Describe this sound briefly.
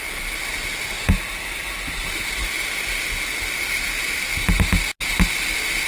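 Waterfall water rushing steadily close to the camera, broken by many irregular sharp knocks and taps.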